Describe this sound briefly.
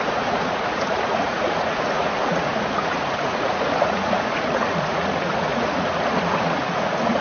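Small rocky woodland stream running over riffles and between boulders: a steady rush of water.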